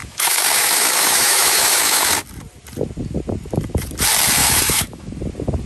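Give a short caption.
Battery-powered 4-inch mini chainsaw cutting a wedge into a log, in two bursts.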